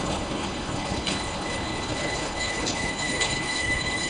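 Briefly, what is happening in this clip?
Southern Class 377 Electrostar electric train moving off, its traction equipment giving a steady high electrical whine over wheel and rail noise.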